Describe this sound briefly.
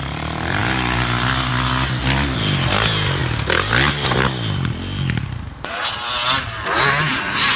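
Dirt bike engines running and revving across several short clips, their pitch rising and falling.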